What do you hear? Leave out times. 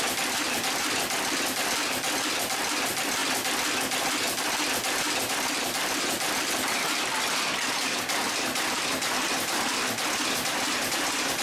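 Monotype composition caster running, casting type from molten antimony-tin type metal, with a steady, fast, unbroken mechanical clatter.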